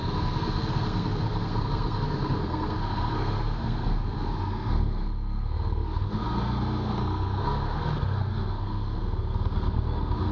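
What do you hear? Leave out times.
Motorcycle engine running steadily while riding along, its pitch stepping down and back up several times.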